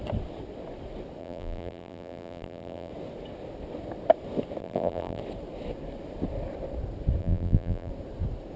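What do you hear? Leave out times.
Handling noise of a camera on the move along a grassy track: low rumbling bumps with wind on the microphone and scattered clicks and rustles.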